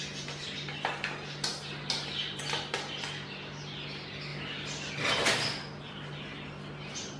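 Steel spoon tapping and scraping against a stainless-steel colander as cooked rice is tipped out into a pot, with a louder scraping rasp a little past halfway. A steady low hum runs underneath.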